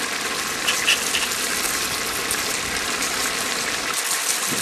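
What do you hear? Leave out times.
A large pot of thick tomato-and-cauliflower curry bubbling at a boil over a wood fire.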